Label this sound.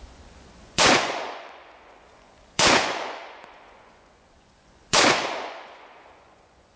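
pistol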